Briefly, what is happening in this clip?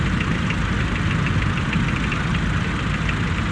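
Several vintage tractor engines running steadily at work, with a fast, even putter.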